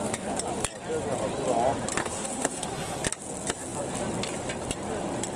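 Metal spatula and scraper clicking and scraping on a large flat griddle as oyster omelettes are cut into portions, over frying food, with sharp metal clicks scattered through.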